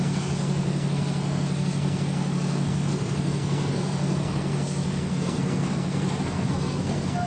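Heavy engine of concrete-pouring machinery running steadily: a constant low drone under a wide hiss.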